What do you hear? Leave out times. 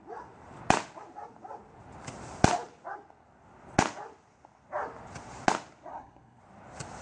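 A 16-shot Boomers 'Anti-Tank Mine' consumer fireworks cake firing.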